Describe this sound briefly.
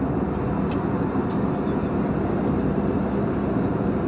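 Steady cabin noise of an Airbus A320-family jetliner in flight, heard from a window seat beside the engine: an even rush of jet engine and airflow with a low steady hum.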